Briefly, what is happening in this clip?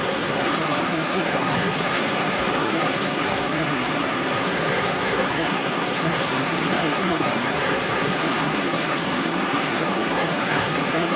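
Toilet paper processing machinery running steadily: a continuous mechanical drone with several held tones and no breaks.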